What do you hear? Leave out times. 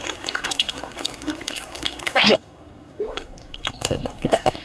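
Close-miked mukbang eating sounds: wet biting and chewing of a soft jelly candy, full of sharp squishy smacks and clicks.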